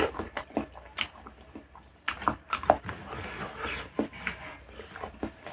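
Close-miked chewing of a mouthful of curry and rice: wet smacking and clicking mouth sounds at irregular intervals. Fingers squelch rice on the banana leaf as it is mixed.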